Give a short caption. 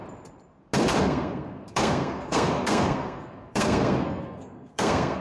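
Pistol fired shot by shot in an indoor range.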